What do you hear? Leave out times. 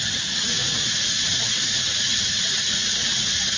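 Insects droning steadily at a high pitch, a continuous even buzz.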